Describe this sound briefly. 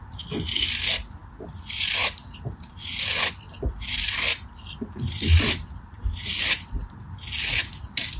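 Utility knife blade shaving slices off a packed block of kinetic sand.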